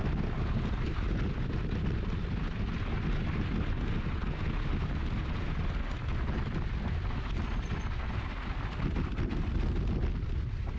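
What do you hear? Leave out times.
Mountain bike riding down a snowy forest trail: a loud, continuous rumble of wind buffeting the camera microphone, mixed with the bike's tyre and rattle noise.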